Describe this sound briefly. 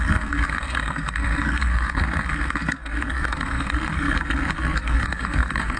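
Riding noise picked up by a downhill mountain bike's low-mounted action camera: wind buffeting the microphone and knobby tyres rolling over a rocky dirt track, a steady deep rumble with small jolts.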